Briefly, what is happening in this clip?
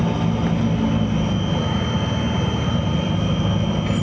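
Steady engine and road rumble heard from inside a moving bus.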